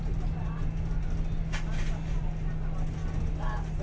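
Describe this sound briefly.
Steady drone inside a moving bus, engine and road noise with a constant low hum, and faint voices of passengers in the background.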